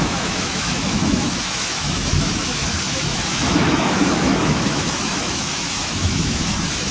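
Heavy rain and floodwater rushing along a street: a steady loud hiss with a low rumble that swells and fades several times.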